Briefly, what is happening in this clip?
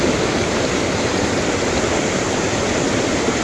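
Small waterfall splashing, a steady rush of falling water.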